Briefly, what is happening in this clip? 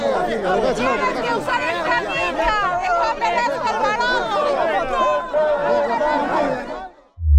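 Crowd chatter: many voices talking and calling out at once, close around.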